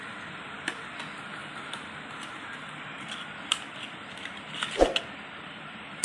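Cardboard carton of hair removal cream being handled and opened: scattered light clicks and rustles over a steady faint hiss, with a louder knock about four and a half seconds in and two quick clicks near the end.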